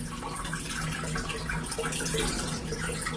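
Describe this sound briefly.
Water from a hose pouring into a partly filled aquarium, a steady splashing rush of the tank being filled.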